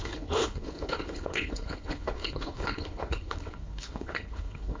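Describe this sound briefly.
Close-miked biting and chewing of a cream-filled blueberry-jam waffle.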